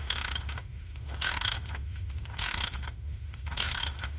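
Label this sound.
ratchet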